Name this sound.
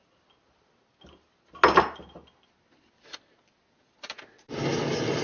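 wood, saw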